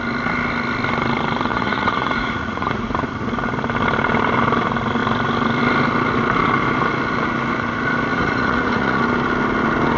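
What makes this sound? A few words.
motorcycle engine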